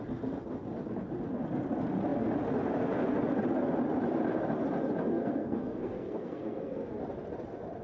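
Hi-rail utility vehicle running along the railway track on its rail wheels and passing by. Its rumble builds, is loudest about halfway through, then fades away.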